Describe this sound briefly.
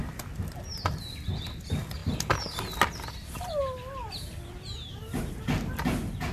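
Kitchen scissors clicking and scraping as they snip and scale a live climbing perch.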